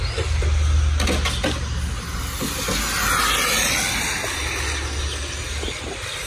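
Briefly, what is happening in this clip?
Tamiya TT01 radio-controlled touring cars racing, their electric motors and drivetrains whining.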